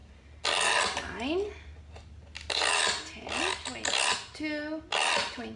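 Diamond scribe scratching along the same score line on a 1/8-inch mirror, about four gritty, rasping strokes, each under a second, as the line is gone over repeatedly. The rough sound is the sign that the scribe has cut through the mirror's backing coatings into the glass.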